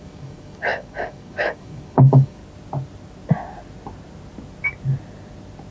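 A woman's hands tidying a table: glasses and objects knocked and set down on the tabletop, with soft rustling first. The loudest is a double thud a little over one and a half seconds in, and there is a brief light clink near the end.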